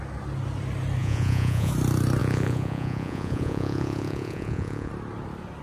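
A car drives past on the road alongside. Its tyre and engine noise grows louder to a peak about one and a half to two and a half seconds in, then fades away.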